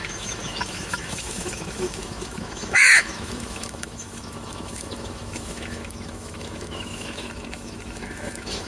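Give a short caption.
House crows cawing.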